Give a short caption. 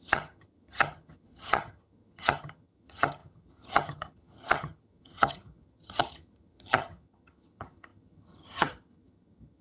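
Victorinox 8-inch chef's knife slicing through carrots onto a wooden cutting board.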